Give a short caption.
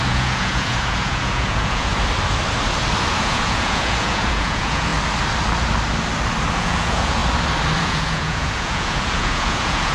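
Steady city traffic on a wet, slushy road: a continuous hiss of tyres with a low engine hum from passing cars.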